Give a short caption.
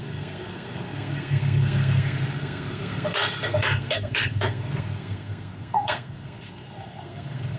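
A hand-pump pressure spray bottle misting plants.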